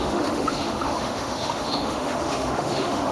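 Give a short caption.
Water trickling and splashing down a stacked-rock garden fountain.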